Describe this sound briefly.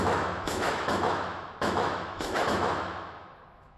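AR-9 pistol in 9mm, fitted with a muzzle brake, firing about a dozen single shots at an uneven pace. Each shot is a sharp crack with a long echo off the walls of an indoor range.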